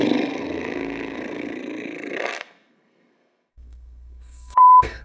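A rasping scrape lasting about two and a half seconds, then a short, loud single-pitched beep near four and a half seconds in.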